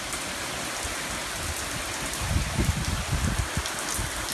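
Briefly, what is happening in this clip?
Heavy rain pouring steadily during a squall-line thunderstorm, with low rumbles of thunder now and then.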